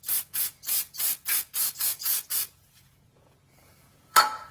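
Aerosol spray can being shaken, its mixing ball rattling in even strokes about three to four times a second, stopping near the middle. About four seconds in comes a single sharp clank with a short ring, the can being set down on the concrete floor.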